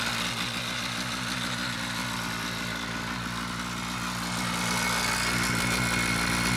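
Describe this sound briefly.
Bicycle-mounted 80cc two-stroke engine kit idling, shaking and rattling the bike.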